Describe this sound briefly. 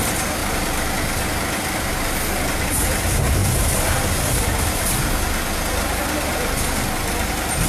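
A vehicle engine idling steadily close by, with voices in the background.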